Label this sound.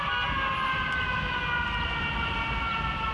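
siren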